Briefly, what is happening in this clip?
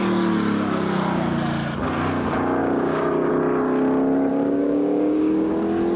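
Racing car engine accelerating hard through the gears as a car passes close, the pitch climbing and dropping at each shift before it fades into the distance.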